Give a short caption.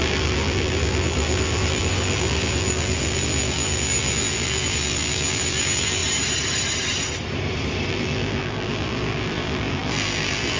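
Tank cars of an oil train rolling slowly past on a curve: a steady rumble of steel wheels on rail, with high flange squeal that comes and goes.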